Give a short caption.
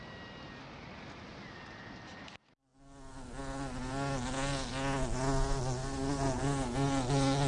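Wind and outdoor background.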